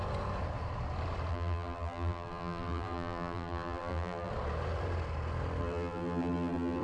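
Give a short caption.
Enduro motorcycle engine running hard, heard from on the bike itself. Its pitch climbs and drops again several times as the rider accelerates and shifts gears.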